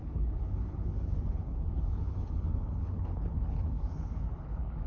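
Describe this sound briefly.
Steady road noise inside a moving car's cabin: a low, even rumble of the engine and tyres with a faint hiss over it.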